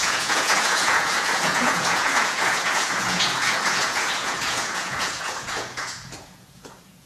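A small audience applauding, a steady spatter of hand claps that dies away about five and a half to six and a half seconds in, leaving a few faint taps.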